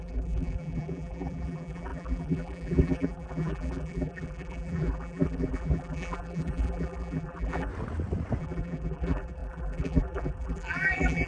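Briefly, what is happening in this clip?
Wind buffeting the microphone: an uneven low rumble with small gusts.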